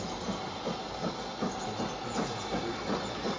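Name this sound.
steam locomotive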